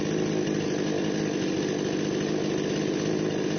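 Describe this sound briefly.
Himax 58 cc two-stroke petrol chainsaw engine running steadily with no load on the chain. It runs smoothly, its starting fault cured by a new carburetor and spark plug.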